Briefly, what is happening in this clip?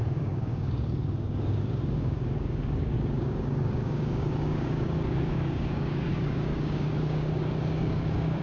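Motorcycle engine running steadily while riding, with a constant low hum under road and traffic noise.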